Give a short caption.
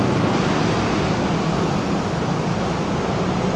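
Street traffic at a busy intersection: cars and motorcycles pass steadily.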